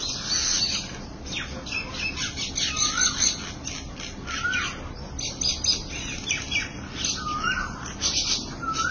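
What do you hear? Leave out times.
A group of common mynas chattering: dense, continuous chirps and squawks.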